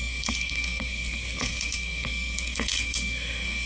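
Computer keyboard being typed on: irregular keystroke clicks at an uneven pace, with a quick run of several keys about three seconds in. A faint steady high-pitched tone runs underneath.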